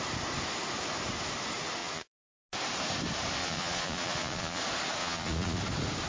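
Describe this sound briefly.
Steady rush of a waterfall plunging into a pool, with wind buffeting the microphone in low gusts.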